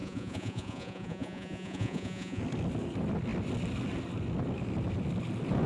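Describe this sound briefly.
Wind buffeting the microphone and water sloshing around an open bass boat, over a faint steady low hum.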